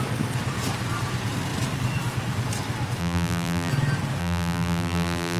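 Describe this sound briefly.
Steady street traffic noise, with motorbike engines running, and faint voices in the background.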